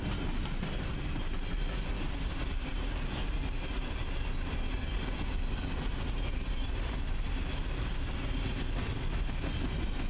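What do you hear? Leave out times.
Coal hopper cars of a freight train rolling past: a loud, steady rumble of steel wheels on the rails that does not let up.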